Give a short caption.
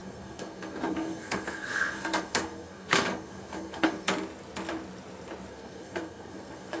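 An aloo paratha sizzling faintly in a pan.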